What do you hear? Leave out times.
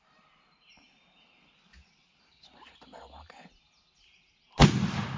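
Wild turkeys calling faintly.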